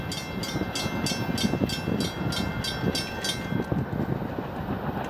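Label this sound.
crossing bell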